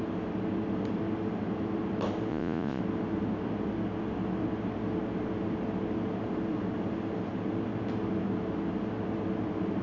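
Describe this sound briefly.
Steady low mechanical hum of the room's machinery, with a few sharp clicks of a knife against a plastic cutting board.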